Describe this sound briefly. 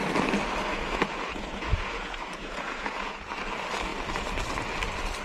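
Trek Fuel EX 7 mountain bike moving over rough forest ground.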